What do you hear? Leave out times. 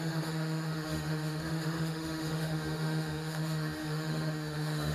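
Blade mQX micro quadcopter's four small brushed motors and propellers buzzing steadily in flight, heard from the camera mounted on the craft.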